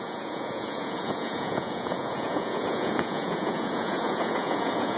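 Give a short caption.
Ethanol tank cars of a freight train rolling past on the rails: a steady rumble and clatter of steel wheels on track.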